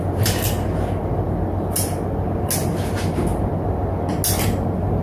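Kitchen scissors snipping the string tied around a banana-leaf fish parcel: a few short, crisp snips, the loudest about four seconds in, over a steady low background hum.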